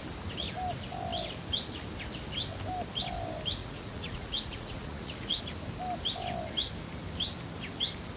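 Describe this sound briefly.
Birds calling.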